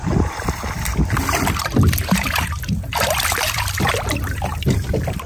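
A hooked redfish splashing and thrashing at the surface beside a small boat, water slapping against the hull in irregular bursts, loudest about two seconds in.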